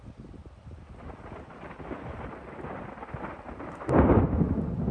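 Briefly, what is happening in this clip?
Thunder: a low rumble builds.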